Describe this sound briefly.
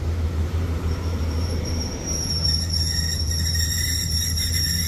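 A passenger train moving along a station platform, with a steady low diesel rumble.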